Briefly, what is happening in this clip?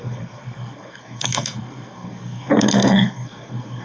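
Computer mouse clicking in short groups, several of them quick double-clicks.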